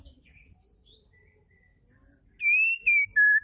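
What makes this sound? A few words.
shama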